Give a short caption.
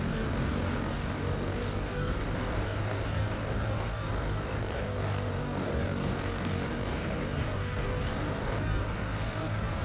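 Champ buggy's engine running hard at racing speed without a break.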